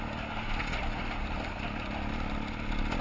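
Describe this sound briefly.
BMW F800GS parallel-twin engine running steadily under way on a gravel road, mixed with wind and road noise. The engine note wavers up and down with the throttle.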